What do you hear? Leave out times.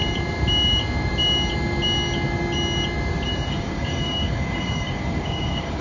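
Haulotte Star 20 vertical mast lift raising its platform: its electric hydraulic pump runs with a steady hum while the lift's motion alarm beeps rapidly and regularly.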